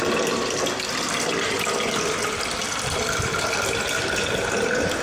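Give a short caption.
Distilled water poured in a steady stream from a plastic jug into a tall glass sedimentation cylinder holding a soil suspension, filling the cylinder up to the 1000 mL mark for a hydrometer test.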